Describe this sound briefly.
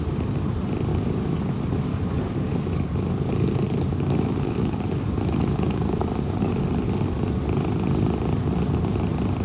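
Domestic cat purring softly and steadily while being stroked, a sign it is relaxed and content.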